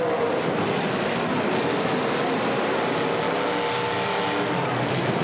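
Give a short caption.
Several demolition-derby cars' engines revving hard at once, pitches rising and falling and overlapping, as the cars spin their wheels and ram one another.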